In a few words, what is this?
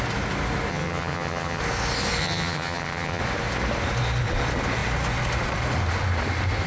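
auto-rickshaw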